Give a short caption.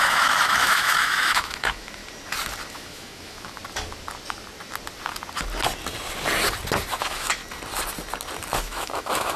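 Hand-sewing a book's signatures: paper pages rustling and sliding under the hands, with scattered light taps and clicks of fingers and needle on the paper and wooden table.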